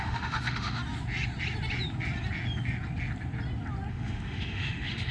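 Wild ducks and other birds calling at once, many short quacks and chirps overlapping throughout, over a steady low rumble.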